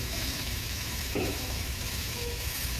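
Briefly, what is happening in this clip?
Sausages sizzling steadily as they fry in a stainless steel pan.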